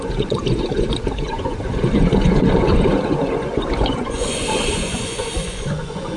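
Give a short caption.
Scuba regulator breathing heard underwater.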